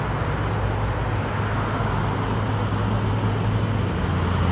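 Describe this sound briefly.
Steady rushing outdoor noise with a low rumble beneath it.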